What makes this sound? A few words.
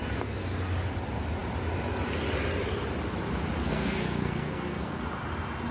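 traffic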